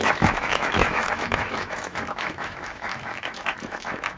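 An audience of schoolgirls applauding, many hands clapping at once, the clapping thickest in the first couple of seconds and thinning out toward the end.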